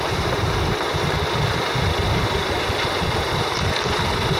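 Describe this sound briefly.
Car engine idling and creeping forward at low speed, a steady low hum heard from inside the car, with faint voices outside.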